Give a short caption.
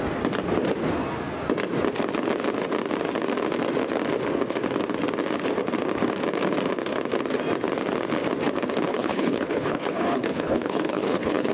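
Aerial firework shells bursting in rapid, dense succession.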